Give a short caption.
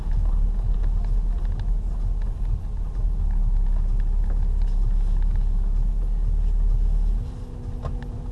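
Audi A5 Cabriolet driving, heard from inside the cabin: a steady low rumble of engine and road noise with a faint engine note.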